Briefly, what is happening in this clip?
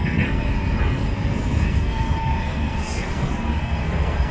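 Cabin of an SMRT C151 metro train running at speed: a steady low rumble of wheels on track with a constant high tone over it, and a few light clicks.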